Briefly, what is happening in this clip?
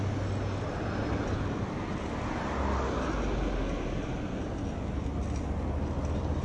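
Road traffic: cars driving past close by on a multi-lane street, a steady mix of tyre and engine noise.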